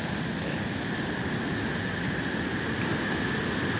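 Steady rush of ocean surf on a beach, mixed with wind on the microphone.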